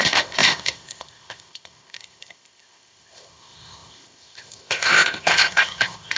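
Plastic toy train engines clattering and knocking together as they are handled and tipped over by hand. The clicks come in two bursts, one lasting about a second at the start and another about four and a half seconds in, over a faint low hum.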